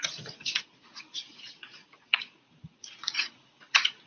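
Handling noises at a desk: a series of short scratchy rustles and a few sharper clicks as things are picked up and moved about.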